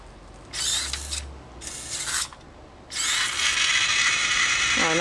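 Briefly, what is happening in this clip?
Small gear motors and servo of a hobby painting robot whirring and rattling as it drives. The motors run.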